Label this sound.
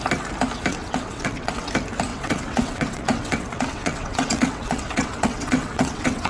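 ladle stirring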